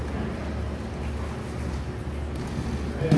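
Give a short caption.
No-gi grappling match in a gym hall.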